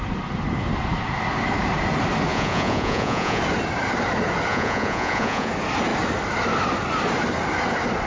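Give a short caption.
JR limited express electric train running through a station at speed, a loud rush with the wheels clacking over the rail joints.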